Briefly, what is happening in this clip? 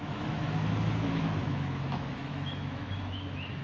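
Steady low motor-vehicle engine hum.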